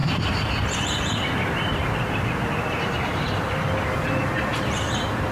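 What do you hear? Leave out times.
Birds chirping now and then over a steady outdoor background hiss.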